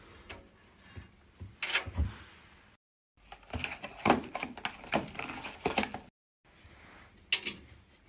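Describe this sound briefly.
Hands loading a front-loading washing machine: scattered clicks and knocks from the door and drum as detergent pods and laundry go in.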